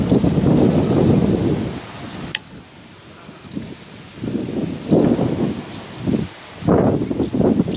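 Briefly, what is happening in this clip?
Wind buffeting the camera microphone in irregular gusts.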